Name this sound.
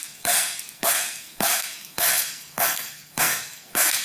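mallet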